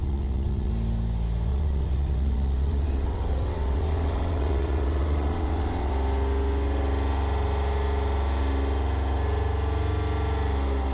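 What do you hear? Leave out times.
Race car engine heard from inside the stripped-out cockpit, running hard around an oval.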